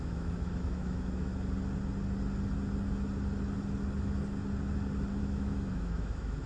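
Steady rumbling noise of thunderstorm wind and rain heard from inside a car. A steady low hum joins it just after the start and stops about five and a half seconds in.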